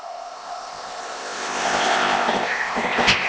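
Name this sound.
freight train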